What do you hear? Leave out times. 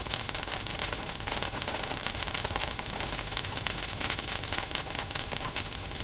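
Dosa batter frying in hot oil in the wells of a kuzhi paniyaram pan: a steady hiss with fine crackles.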